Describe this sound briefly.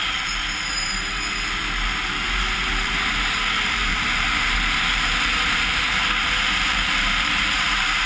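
Arctic Cat Crossfire 1000 snowmobile's two-stroke twin running under way, its pitch slowly rising and falling with the throttle. Over it is a steady rush of wind and track noise at the helmet-mounted camera.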